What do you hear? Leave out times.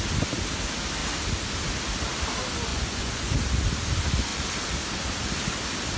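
Loud, steady rush of a tall waterfall's water plunging into its pool.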